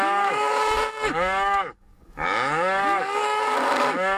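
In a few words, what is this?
cattle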